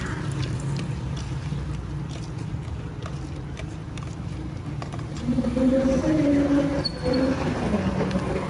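Steady low rumble of street traffic, with faint clicks of a steel spoon stirring sweet potato cubes in a plastic bowl. About five and a half seconds in, louder pitched sounds rise over the rumble.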